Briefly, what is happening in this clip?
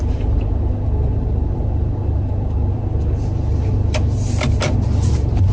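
Low, steady rumble of a sedan's engine and running gear heard from inside the cabin.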